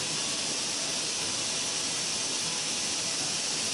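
Steady rushing hiss of a large paint-shop bay's ventilation fans running, loud and unchanging.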